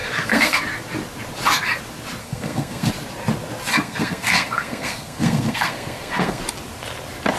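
Yorkshire terrier puppy making short, scattered little noises, about one a second, as it plays with and worries a plush toy.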